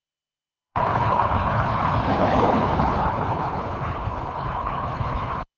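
A car driving past on a paved road: steady tyre and engine noise that swells about two and a half seconds in and then eases off. It starts and stops abruptly at edits, with silence for about the first second.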